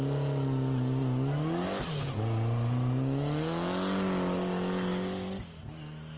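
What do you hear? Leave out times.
Several rally cars, among them a BMW 3 Series saloon and an Alpine A110, passing one after another at full throttle on a tarmac stage. The engine note climbs steeply through each gear and drops sharply at every shift, with quick blips and dips where the cars brake and shift down for corners.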